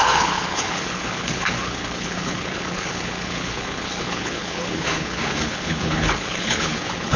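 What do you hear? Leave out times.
Household handling noises in a small room.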